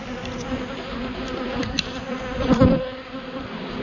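Honey bees buzzing steadily around an opened hive box. About three-quarters of the way through, one bee passes close by, its buzz louder and bending in pitch.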